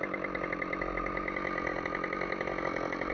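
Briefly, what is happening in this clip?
Husqvarna two-stroke chainsaw running steadily at high revs, cutting into the base of a tree trunk.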